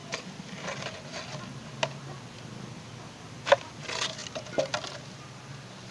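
A plastic container knocked and scraped across dirt by a playing kitten: scattered light taps and scuffs at irregular times, the sharpest knock just under four seconds in, followed by a quick cluster of taps.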